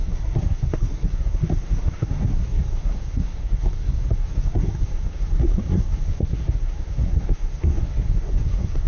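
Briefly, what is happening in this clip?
Footsteps of several people walking on a wooden plank boardwalk, a dense, irregular run of low knocks over a steady low rumble from the handheld camera moving.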